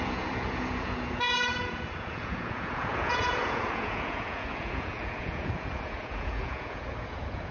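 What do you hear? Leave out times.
City street traffic passing.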